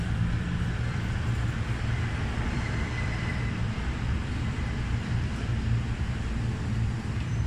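Steady low hum and noise inside a Tokyo Metro 05 series subway car standing at the platform at the end of its run.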